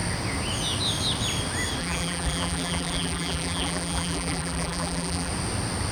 Early morning, Birds singing
Zoom H2n MS+XY
Nantou County, Puli Township, 桃米巷11-3號, 17 September 2015